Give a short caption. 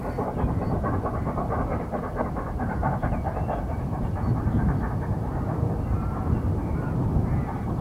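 LMS Royal Scot class three-cylinder steam locomotive No. 6100 'Royal Scot' working a train in the distance, its exhaust and running carrying steadily across the valley. Birds call now and then over it.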